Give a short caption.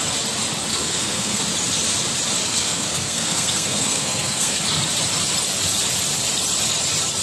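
Steady machinery noise of a scrap-aluminium X-ray sorting line running, dominated by a continuous high-pitched hiss.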